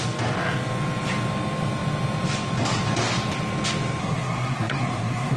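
1997 Chevy Blazer's heater blower motor running with a steady hum and a thin steady whine. Several sharp clicks and knocks sound over it, the loudest right at the start and about two and a half seconds in. Its current waveform marks the motor as bad.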